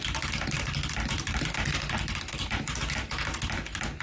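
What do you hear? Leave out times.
Fast, continuous typing on a Ducky One 2 Mini mechanical keyboard with lubed retooled Cherry MX Black linear switches and white PBT keycaps, broken by a few short pauses. The lube hushes the spring ping, which leaves the hollow sound of the plastic case more pronounced.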